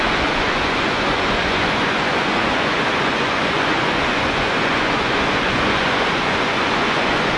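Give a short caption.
Shōmyō Falls and the neighbouring Hannoki Falls: the steady, unbroken rush of a tall waterfall's water plunging onto the gorge floor.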